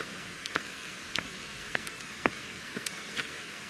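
Footsteps on a stone-paved path, short sharp steps about two a second, over a steady hiss.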